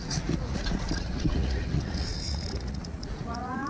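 Scattered knocks and light clatter of fishing gear being handled in a small fibreglass boat. A voice rises briefly near the end.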